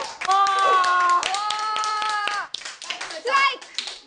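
Several people clapping their hands in quick, uneven claps. Two long, steady held notes, like voices cheering, run over the claps from about half a second in until nearly three seconds.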